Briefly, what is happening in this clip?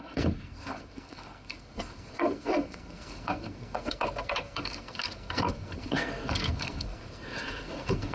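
Half-inch ratchet with a 15 mm deep-well socket working a brake caliper bolt loose: irregular runs of pawl clicks and metal clinks.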